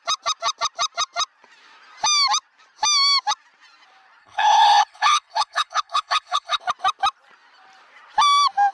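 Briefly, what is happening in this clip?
Goose honking.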